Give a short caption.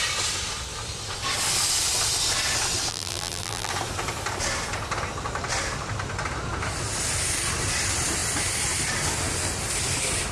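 Steam locomotive No. 1067, a Brünig line HG 3/4 rack-and-adhesion engine, hissing loudly with escaping steam as it moves slowly past with its train.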